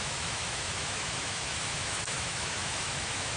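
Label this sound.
background noise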